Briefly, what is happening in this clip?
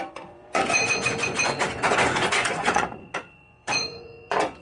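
1976 Williams Grand Prix electromechanical pinball machine clattering as it runs.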